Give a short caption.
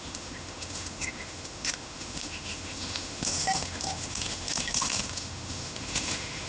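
Charcoal and kindling clinking and clattering as they are dropped into a clay stove.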